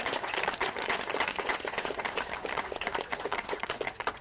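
Audience clapping, a dense crowd of hand claps that dies away near the end.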